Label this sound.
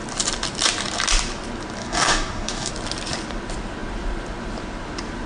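card pack wrapper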